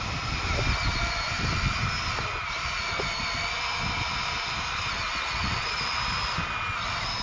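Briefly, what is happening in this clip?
Small electric motors of radio-controlled construction models whining steadily, the pitch wavering slightly as the load changes.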